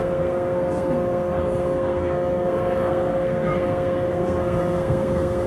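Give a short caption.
SEPTA Silverliner IV electric railcars pulling into an underground station platform and rolling past close by, with a steady whine held under the rumble of the wheels for most of the approach.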